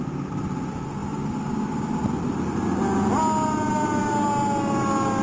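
A fire engine approaching, its engine and road noise a steady rumble. About three seconds in its siren comes on, jumping up in pitch and then slowly falling.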